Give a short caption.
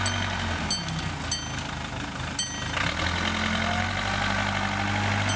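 A 1977 Case 580C-CK tractor's four-cylinder diesel engine running, its speed stepping up and down several times.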